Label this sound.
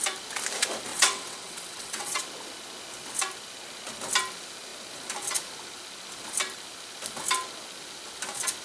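fan blade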